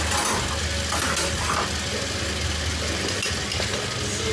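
Curry sauce simmering and sizzling in a frying pan, with a few light clicks about a half, one and a half and three and a half seconds in.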